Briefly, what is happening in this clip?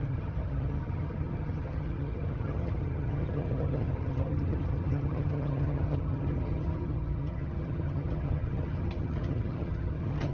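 Cabin noise of an airport apron bus driving: a steady low engine and road rumble.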